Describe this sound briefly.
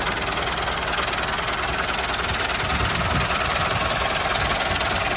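Small engine of a home-made mini tractor running steadily at an even pace.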